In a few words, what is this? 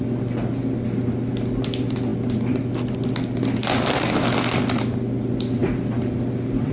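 chip bag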